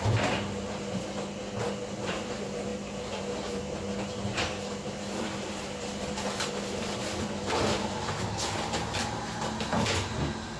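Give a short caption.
Laundry being unloaded from a front-loading washing machine, with four sharp knocks and bumps among softer rustling, over a faint steady hum.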